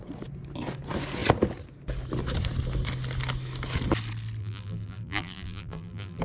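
A cardboard box being opened and handled: flaps scraping and brown packing paper crinkling as it is pulled back, in irregular rustles with a sharper scrape about a second in. A low steady hum runs underneath.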